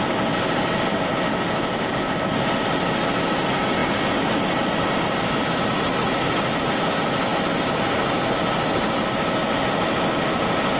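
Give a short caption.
Helicopter in flight heard from inside the cabin: a steady, loud drone of engine and rotor with a constant whine over it.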